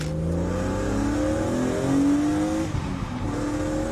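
BMW Z4 M Coupé's naturally aspirated S54 3.2-litre straight-six, breathing through an Eventuri intake and heard from inside the cabin, pulling hard under acceleration. Its note climbs steadily, breaks off about three seconds in as a gear is changed, then climbs again from a lower pitch.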